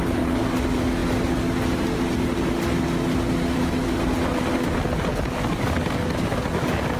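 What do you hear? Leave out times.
Airboat engine and large rear propeller running at cruising speed, a loud steady drone whose note shifts now and then as the throttle changes.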